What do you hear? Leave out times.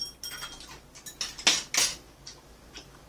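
Eating utensils clicking and clinking against bowls and dishes during a meal: a few irregular, scattered clicks.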